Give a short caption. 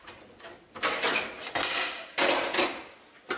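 Metal coil burner elements being pulled out of their sockets on a Kenmore electric cooktop and set down on its stainless steel top.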